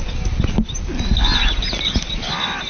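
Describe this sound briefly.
Hoof steps and footsteps on straw-strewn dirt as a young animal is led on a rope.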